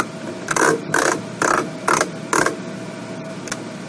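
Screwdriver snugging a Phillips screw into the mounting of an RV exterior door handle: about six short turning strokes roughly half a second apart, stopping a little past halfway through.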